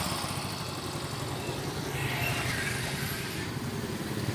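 Yamaha Mio i125 scooter's single-cylinder engine idling steadily, just after a tune-up with its valve clearances freshly adjusted.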